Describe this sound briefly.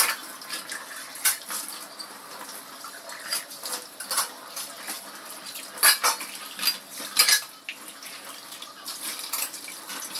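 Steel dishes and utensils clinking against each other and the stainless-steel sink while being washed and rinsed under a running tap.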